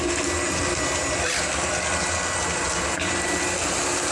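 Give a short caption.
Small DC gear motors of a homemade robotic wet mop whirring steadily as it drives over tile.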